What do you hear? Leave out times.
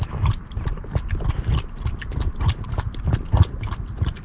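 Siberian husky lapping water from a shallow stream right at the microphone.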